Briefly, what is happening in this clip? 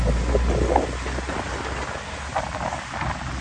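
Water truck's engine running as the truck drives slowly and sprays water over a dirt site, under a heavy, uneven rumble of wind on the microphone.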